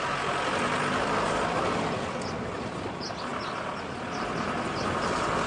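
SUV driving past and away on a gravel road: engine running and tyres rolling, swelling about a second in and easing off.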